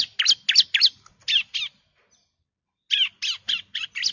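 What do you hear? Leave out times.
Bar-winged prinia (ciblek) singing.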